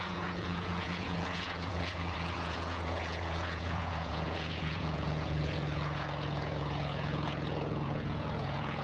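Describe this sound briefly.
F4U Corsair's Pratt & Whitney R-2800 radial engine and propeller at takeoff power, a loud steady drone through the takeoff roll and lift-off.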